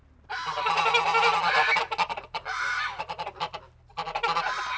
Geese are shouting when seeing us. This makes children scream too. The white goose is particularly painful ! Yeerk !